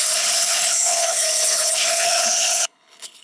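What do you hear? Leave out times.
A Dremel rotary tool with a cut-off wheel cutting plastic mounting tabs off a car air-vent housing.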